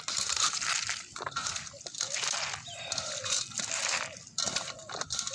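Hands squeezing and kneading salted, sliced bitter gourd in an aluminium basin, pressing out the bitter juice: a wet, noisy rustle in repeated bursts. A short pitched call slides down briefly about three seconds in.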